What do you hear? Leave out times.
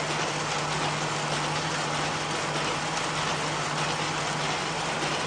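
A large gear- and belt-driven industrial machine running, with a steady mechanical clatter.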